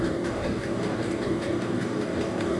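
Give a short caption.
Knocks and clunks of a motorcycle cylinder being handled and fitted onto a honing machine's mandrel.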